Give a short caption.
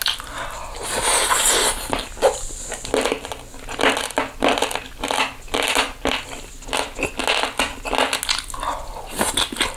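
Close-miked chewing and mouth sounds of someone eating a shredded-potato pancake: wet smacks and crisp clicks in quick succession.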